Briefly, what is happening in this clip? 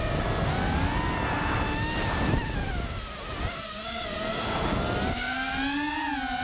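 FPV freestyle quadcopter's brushless motors and propellers whining, the pitch sliding up and down constantly as the throttle changes through the maneuvers, over a rumble of wind on the onboard microphone.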